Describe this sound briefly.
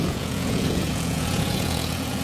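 Diesel farm tractor engine running steadily under load, its pitch shifting a little, as the rear-mounted rotavator churns a flooded rice paddy into mud.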